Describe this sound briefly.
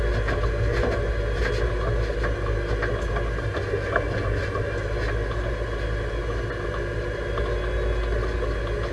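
Deutz-Fahr 5100G tractor's diesel engine running steadily, heard from inside the cab, with a steady whine over the rumble. Scattered clicks and rattles come through as it drives over a rough dirt track.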